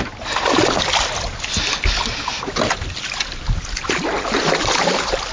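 Water splashing and sloshing against the side of a small fishing boat as a hooked musky is worked toward a landing net held in the water, with irregular knocks of gear against the hull and a low rumble of wind on the microphone.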